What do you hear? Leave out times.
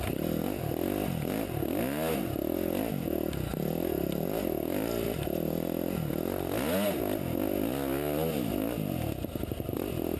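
Enduro motorcycle engine running hard under the rider's throttle, its pitch rising and falling over and over as it revs up and drops back, with a few sharp knocks and clatters.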